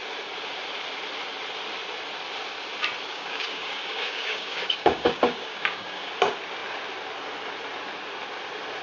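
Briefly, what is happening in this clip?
Diced vegetables and lentils sizzling in a stainless steel pot as they are stirred with a silicone spatula. Sharp knocks of the spatula against the pot.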